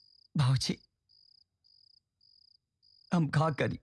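Crickets chirping, a faint, regular train of short high-pitched chirps just under two a second, as night ambience. A voice breaks in briefly about half a second in and again near the end.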